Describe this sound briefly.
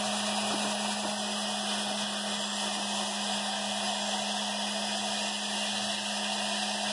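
Rotary carving tool with a coarse bit running steadily, a constant hum over a hiss, as it grinds the chalcedony cap off a fire agate.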